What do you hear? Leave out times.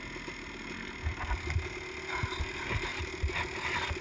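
Fingers handling a GoPro camera in its plastic housing right at the microphone.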